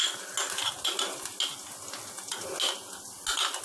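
A metal spoon clinking and scraping against a small glass cup as cooked white rice is spooned and pressed into it to mould a portion: a series of separate light clinks at irregular intervals.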